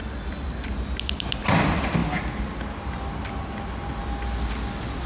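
Audi RS4 Avant's powered tailgate opening: a quick run of four clicks, then a sharp clunk as the latch releases about one and a half seconds in, followed by a faint steady motor whine as the tailgate rises.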